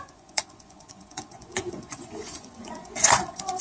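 Small plastic clicks and taps from a plastic pry tool and parts inside an open laptop, with two sharp clicks about half a second apart near the end.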